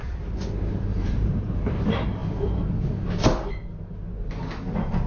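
Steady low rumble of a loco-hauled intercity passenger coach running, heard from inside the carriage, with a sharp door-latch click about three and a half seconds in as a toilet door's lever handle is worked.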